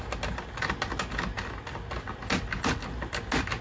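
A small screwdriver turning a hinge screw into the plastic hinge of a drone's fold-down GPS mast. It makes a run of light ticks and scrapes, with three sharper clicks in the last second and a half.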